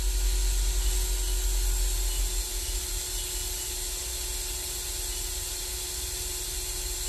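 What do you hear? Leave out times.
Haas VF0 vertical machining center spindle running steadily at 2,000 RPM with no load, a constant hum with a steady tone over a soft hiss.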